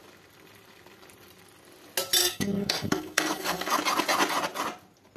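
Metal spatula stirring curd into thick gravy in a kadhai: a quick run of scraping strokes against the pan that starts about two seconds in and stops shortly before the end.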